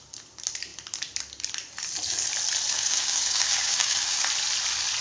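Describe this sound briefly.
Hot oil in a metal kadai crackling and spluttering.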